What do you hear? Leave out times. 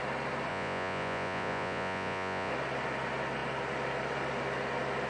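A 35-ton boat-yard travel lift's engine idling.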